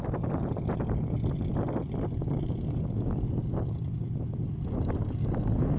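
A Formula Offroad racing buggy's engine running out of sight on the hill, a steady low drone that rises and falls in pitch near the end, mixed with wind buffeting the microphone.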